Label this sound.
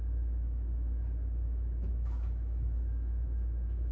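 water pouring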